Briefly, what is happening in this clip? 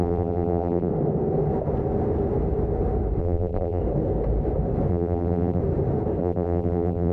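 Sotetsu 9000 series electric train running, heard from inside the car: a steady rumble of wheels on rail under the whine of its Hitachi IGBT VVVF traction motors and right-angle cardan drive.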